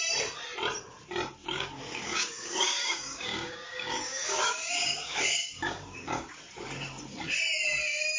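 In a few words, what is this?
animal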